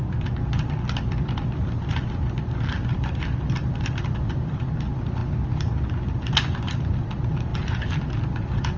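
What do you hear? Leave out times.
2x2 Rubik's cube being turned by hand, its plastic layers clicking in quick irregular runs with short pauses, over a faint steady low hum.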